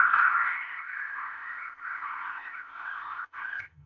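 A parrot screeching: a harsh, raspy call held for several seconds, with short breaks about two seconds in and near the end.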